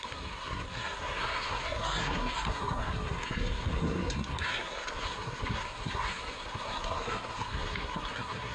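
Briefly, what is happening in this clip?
Giant Trance full-suspension mountain bike climbing over rock and dirt, its tyres and frame giving many short knocks and rattles, while wind buffets the bike-mounted camera's microphone in low rumbling gusts. A faint steady whine runs underneath.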